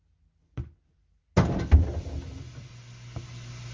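A football striking a backyard rebound net near the camera: a short knock, then under a second later a loud jolt with two hard hits that rattle and fade, leaving a steady low hum.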